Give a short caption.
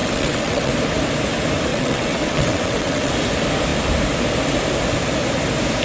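Waterfall swollen by storm rain, pouring down a rock face as a steady, even rush of falling water.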